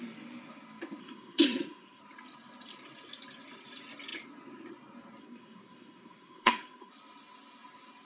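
Water poured from a glass into the top reservoir of a Brita Marella XL filter jug, splashing for about two seconds. There is a sharp knock shortly before the pour and another a couple of seconds after it.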